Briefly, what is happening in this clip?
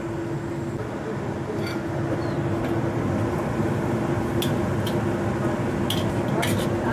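A wire skimmer clinking and scraping against a metal wok as pumpkin shoots are stirred in hot water.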